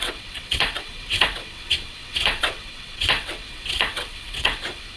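Kitchen knife thinly slicing bitter gourd on a bamboo cutting board: a steady run of sharp knocks of the blade on the board, about one every two-thirds of a second.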